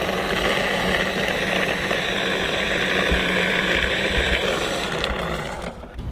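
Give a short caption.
Hart 40V electric lawn mower ridden as a kart: its battery-powered drive motor and gears whining, with a wavering pitch, over the rattle of the plastic body and the wheels rolling on asphalt.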